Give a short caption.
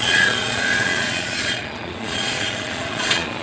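Multimeter probe tips scraping and tapping against solder joints on a circuit board, a faint rubbing with a few small clicks. Faint high-pitched chirps come and go in the background.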